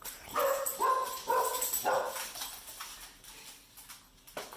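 A dog barking four times in quick succession, greeting its returning owners with excitement.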